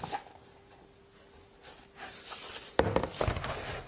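Pages of a large-format comic book being flipped and handled: paper rustling and riffling, loudest from about three seconds in, where it starts with a sharp knock. A faint steady hum runs underneath.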